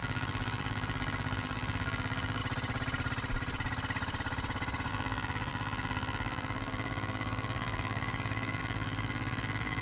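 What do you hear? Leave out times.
Small boat engine of a motorized bangka running steadily at constant speed, with an even low drone throughout.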